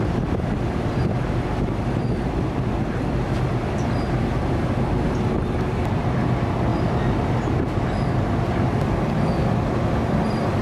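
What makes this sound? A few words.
ship engine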